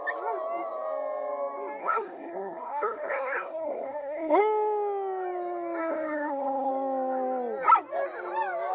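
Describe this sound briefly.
A pack of wolves howling in chorus: several long howls at different pitches overlap, rising and falling.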